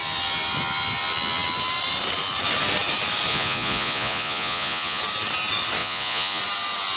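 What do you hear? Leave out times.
Handheld angle grinder with an abrasive disc grinding steel off the chipped tongue rail of a railway switch, a steady grinding noise over the motor's whine.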